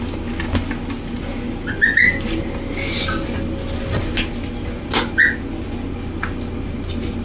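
Goslings peeping, a few short high calls, with two sharp clicks near the middle.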